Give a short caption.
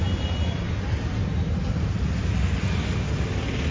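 Steady low rumble of road traffic.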